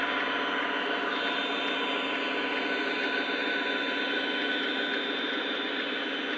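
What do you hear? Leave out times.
Lionel model diesel locomotives, led by a Union Pacific ES44AC, running past with a steady rumble of wheels on the track and the engine sound from their onboard sound systems.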